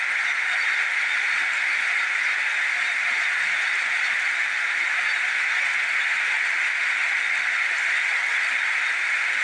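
Heavy rain pouring down in a steady, even hiss, splashing on a wet road and open ground.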